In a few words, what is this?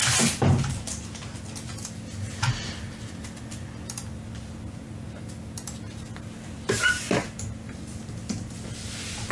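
card pack wrapper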